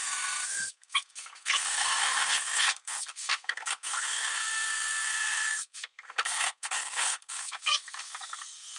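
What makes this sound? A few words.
drill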